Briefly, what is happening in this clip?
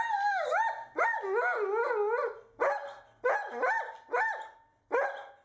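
Irish setter vocalising.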